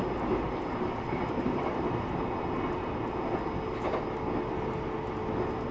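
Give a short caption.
E129 series electric multiple unit running between stations: a steady rumble of wheels on rail, with the whine of its Toyo IGBT-VVVF traction motors and gears slowly rising in pitch, and faint clicks from the track.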